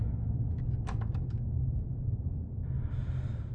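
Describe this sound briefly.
Film soundtrack ambience.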